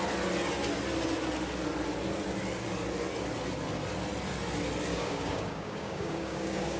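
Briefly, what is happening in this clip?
Several 358 sprint cars' V8 engines at race speed on a dirt oval, the pitch rising and falling as the drivers get on and off the throttle through the turns and the cars sweep past.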